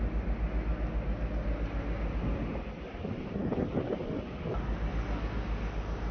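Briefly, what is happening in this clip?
Ship's diesel machinery running steadily: a low, evenly throbbing drone.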